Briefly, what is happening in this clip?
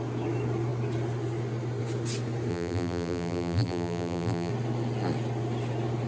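Maytag Centennial direct drive washer running after repair, its motor and drain pump giving a steady low hum; the drain pump, freshly cleared of a jammed bra hook, now turns freely.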